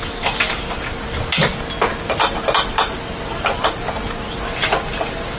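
Irregular light clicks and ticks of metal being handled as the air compressor's pressure gauge is turned by hand.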